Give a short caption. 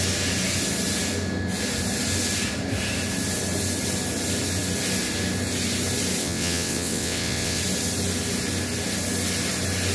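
A steady machine hum.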